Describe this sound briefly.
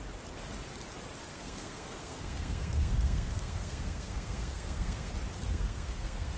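Steady rain with thunder.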